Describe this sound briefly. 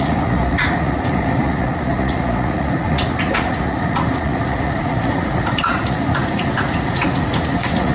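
Flour-dredged ribs deep-frying in hot grease in a large aluminum pan: a steady bubbling sizzle with scattered sharp pops.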